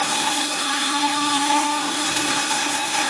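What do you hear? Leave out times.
CNC mill running a small end mill through the workpiece: a steady whine from the spindle and drive over an even hiss of cutting.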